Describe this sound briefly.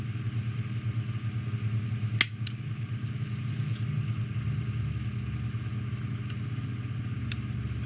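A steady low mechanical hum under a few sharp clicks of side cutters snipping the plastic base off its sprue.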